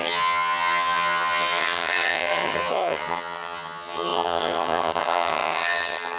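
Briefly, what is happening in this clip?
A basketball bouncing on a hardwood gym floor during play, with players and spectators calling out, all echoing in the gym.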